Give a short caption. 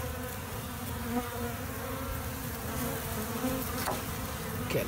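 Honeybees buzzing at a hive entrance under a robbing attack: a faint, steady hum, with the pitch of single bees flying close wavering now and then.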